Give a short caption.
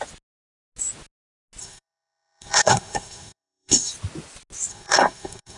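Scattered computer mouse clicks and light desk knocks, a few of them sharp and loud, with dead silence between them.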